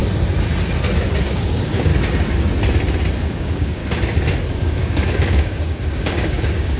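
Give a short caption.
Freight cars, tank cars and covered hoppers, rolling past close by: a steady heavy rumble with the rapid clickety-clack of steel wheels over rail joints.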